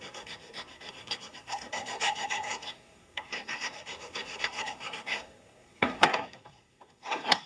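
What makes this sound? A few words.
metal file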